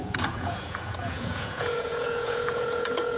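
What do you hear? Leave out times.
A mobile phone being dialled, with short taps and beeps as the number is keyed in.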